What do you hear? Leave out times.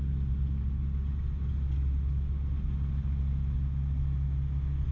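1988 Caterpillar D4C bulldozer's diesel engine running steadily under load.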